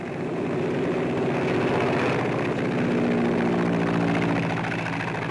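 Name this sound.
airplane engine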